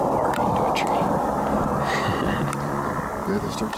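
Distant helicopter running as a steady drone, with a few sharp clicks over it.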